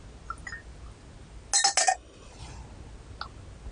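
Teaware clinking: three quick, sharp clinks with a short ring about two seconds in, and a few faint clicks before and after.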